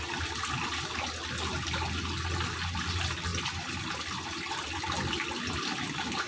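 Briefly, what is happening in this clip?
Water running steadily down a grooved stone water wall and splashing into a small pond.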